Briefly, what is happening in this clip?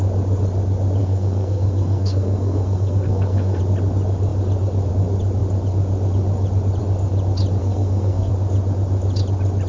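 Steady low hum with a background hiss on the nest camera's outdoor audio, and a few faint, very short high bird chirps spread through it.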